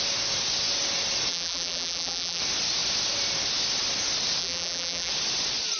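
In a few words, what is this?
angle grinder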